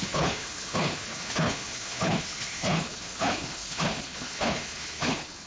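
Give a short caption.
Steam locomotive starting away.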